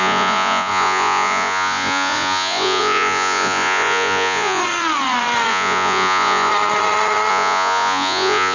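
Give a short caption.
Compact electric wood router (trim router) cutting along the edge of a timber beam. Its high motor whine drops in pitch each time the bit bites into the wood under load and climbs back as the load eases, over and over.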